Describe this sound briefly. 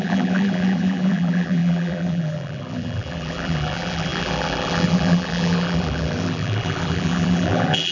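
Car engine revving repeatedly.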